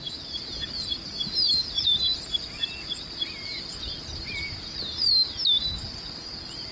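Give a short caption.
Outdoor bush ambience.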